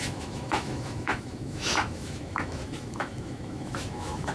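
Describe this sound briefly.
Silicone Pop It fidget toy bubbles pressed one at a time with a fingertip.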